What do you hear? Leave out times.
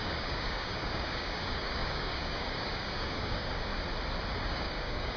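Heavy seas rushing and breaking against a rocky shore: a steady rush of water.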